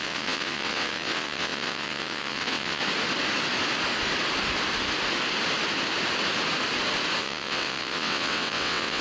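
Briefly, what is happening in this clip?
A shallow river rushing over a rocky bed: a steady rush of water.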